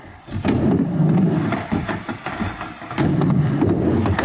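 Skateboard wheels rolling across a mini ramp in two runs, with a brief lull between them and a few sharp clacks of the board.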